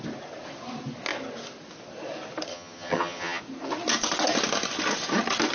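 Handling sounds of a paper propeller being fitted onto the shaft of a small DC motor: a few faint clicks, then a burst of rapid rattling clicks of paper and plastic lasting about two seconds near the end.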